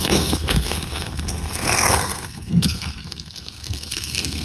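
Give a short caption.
Footsteps crunching and rustling through dry leaf litter and twigs.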